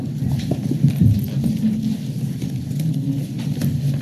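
Papers rustling and small irregular knocks picked up by the table microphones in a meeting room, over a low, steady rumble.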